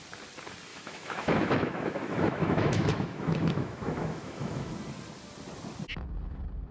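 Thunder in a tropical storm over steady rain: a loud clap about one and a half seconds in that rolls on and fades over several seconds. About six seconds in, the rain hiss cuts off suddenly, leaving only a low rumble.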